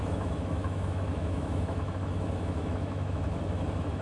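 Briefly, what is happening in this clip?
A Samsung front-loading washing machine and a Hoover Vision Tech tumble dryer running side by side, making a steady low machine hum with the dryer's drum turning the laundry.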